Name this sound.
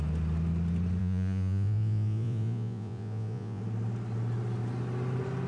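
car engine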